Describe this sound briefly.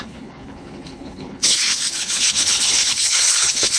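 Aerosol can of expanding-foam coil cleaner spraying through its injector nozzle into the fins of a heat pump coil.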